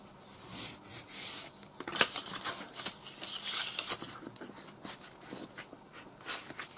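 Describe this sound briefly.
A plastic bone folder scraping and rubbing along kraft card against a metal ruler, with the card rustling and crinkling as a strip is creased and folded by hand. The sounds come in irregular bursts, with a few sharp clicks and taps.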